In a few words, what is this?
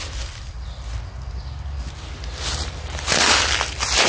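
footsteps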